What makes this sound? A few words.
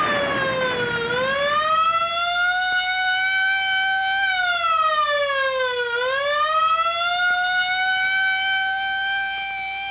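siren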